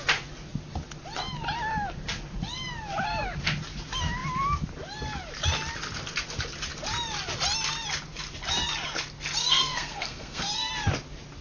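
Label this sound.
kitten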